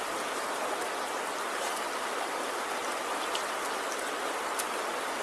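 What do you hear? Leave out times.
Steady rain: an even hiss with scattered faint drop ticks, running unchanged.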